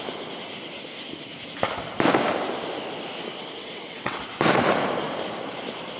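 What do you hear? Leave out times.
Aerial firework shells bursting.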